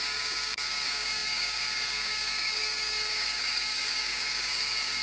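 Lego Technic gearbox driven by a Lego electric motor, running steadily in a continuous whir of motor and plastic gears, with the levers set to a reverse ratio of minus 1. A faint click comes about half a second in.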